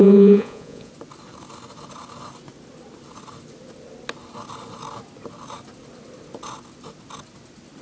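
Pencil scratching on paper in short drawing strokes. A brief loud steady tone comes just after the start and lasts under a second.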